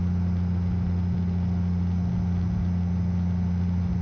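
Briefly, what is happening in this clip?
Beaver RX 550 ultralight's engine and pusher propeller running loud and steady in cruise flight, one unbroken drone.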